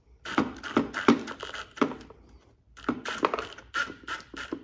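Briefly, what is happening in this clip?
Rapid clicking and scraping of a screw being driven in to fasten an LED light behind the car's grille.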